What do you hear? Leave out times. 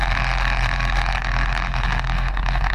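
Racing kart's engine idling steadily while the kart sits stationary, a low, even drone with a constant higher buzz over it.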